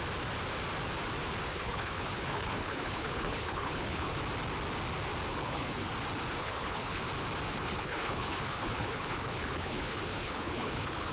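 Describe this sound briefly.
RS-25 liquid-hydrogen/liquid-oxygen rocket engine firing during a hot-fire test: a continuous rushing exhaust noise that holds an even level throughout.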